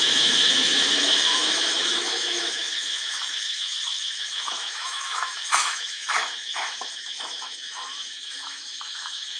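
Steady high-pitched drone of insects, easing off slightly over the stretch, with two short sharp crackles about six seconds in.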